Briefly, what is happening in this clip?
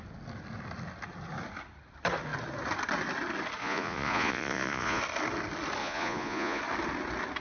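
Skateboard wheels rolling over rough concrete, broken by several sharp clacks of the board as it is popped and landed.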